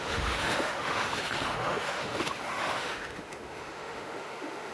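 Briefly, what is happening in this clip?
Steady rush of river water over a shallow riffle.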